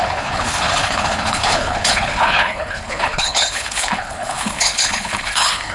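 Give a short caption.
Irregular clinking and scraping of metal utensils and dishes, over a low steady background rumble.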